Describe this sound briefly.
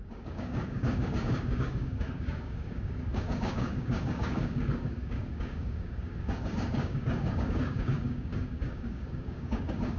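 A train passing at close range, its wheels clattering over the rail joints in a steady run of beats.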